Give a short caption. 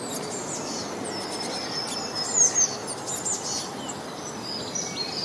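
Small songbirds chirping and twittering continuously, many short high calls overlapping, over a steady background hiss.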